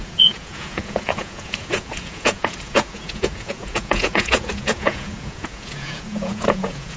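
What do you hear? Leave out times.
Small, scattered clicks and crackles of foam-bead slime (floam) being pressed and squished into a clear plastic compartment box.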